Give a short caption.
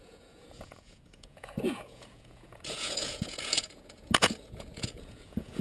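Climbing gear and gloves scraping and rustling against rock and the steel safety cable of a via ferrata as a climber pulls himself up a narrow chimney.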